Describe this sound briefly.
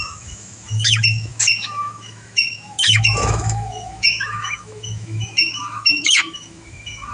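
Birds chirping and calling in quick, repeated short notes throughout, with a few short scuffling noises mixed in.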